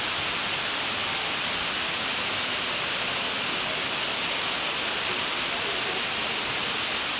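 Water curtain falling down a four-storey cylindrical wall into a pool: a steady, even rushing hiss of falling water.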